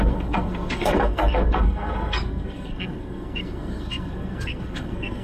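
A cluster of sharp knocks and clatter in the first half, over a steady low hum, with a faint short high beep repeating about every half second.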